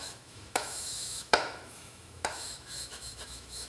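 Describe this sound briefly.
Chalk on a chalkboard: irregular runs of quick taps and short scratching strokes as lines and symbols are drawn.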